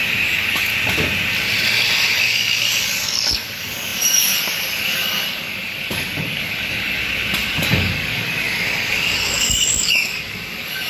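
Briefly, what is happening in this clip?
RazorGage RazorOptimal optimizing saw system with its pocket-hole drilling station running under load.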